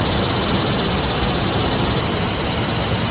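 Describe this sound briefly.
Steady rush of falling water filling the whole sound.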